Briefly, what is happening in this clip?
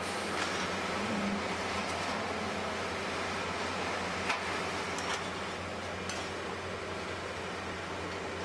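Track-laying machine running steadily, its diesel engine droning under the working noise, with occasional sharp clanks of steel on steel as it handles rail and sleepers.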